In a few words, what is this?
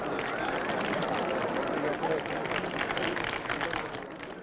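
crowd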